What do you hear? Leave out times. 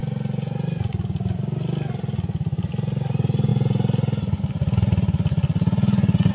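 Small motorcycle engine towing a cart trailer with passengers, running steadily in a low drone.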